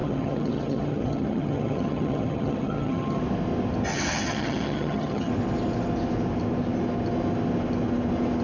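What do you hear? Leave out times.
Keihan Keishin Line electric train running on street track.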